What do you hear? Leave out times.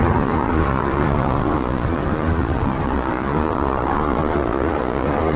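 Road traffic on a multi-lane city street: a steady wash of cars going by.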